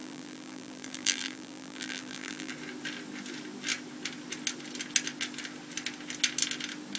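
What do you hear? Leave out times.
Cat crunching dry kibble from a plastic bowl.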